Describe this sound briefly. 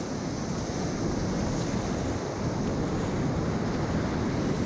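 Loud, continuous rushing of whitewater rapids on a river at medium-high flow, heard from a kayak running through the foaming drops. The noise shifts abruptly a few times.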